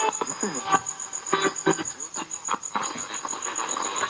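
National Panasonic transistor radio, opened up for repair, crackling and sputtering through its speaker, with short fragments of broadcast cutting in and out. A steady rapid high chirping, like a cricket, runs underneath.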